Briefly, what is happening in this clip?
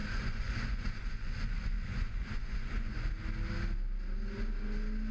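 Honda S2000's 2.0-litre four-cylinder engine being driven hard on track, its pitch climbing under acceleration and falling back several times as the driver shifts and lifts for corners.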